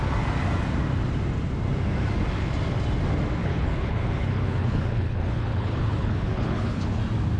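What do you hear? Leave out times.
City street traffic heard from a moving bike: a steady mix of vehicle engines and road noise with a heavy low rumble.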